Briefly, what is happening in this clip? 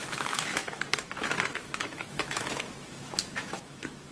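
Silicone spatula stirring and scraping crumbly pancake-mix and yogurt dough in a glass bowl: irregular crunching, scraping strokes.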